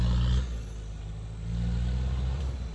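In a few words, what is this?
vehicle engine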